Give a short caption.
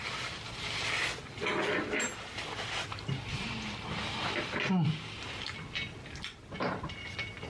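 Close-miked eating: a man chewing pizza.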